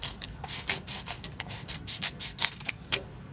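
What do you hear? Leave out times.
Sheets of paper rustling and crinkling as they are handled: a quick, irregular run of crisp rustles.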